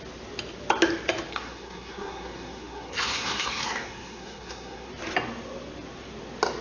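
Water poured from a plastic mug into an aluminium pressure cooker of soaked dal: a splashing pour of about a second near the middle, with short knocks and clinks before and after it.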